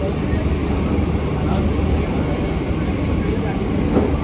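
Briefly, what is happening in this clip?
Western Railway Mumbai local electric multiple-unit train running past along the platform, a steady rumble of wheels and motors as it slows toward a stop.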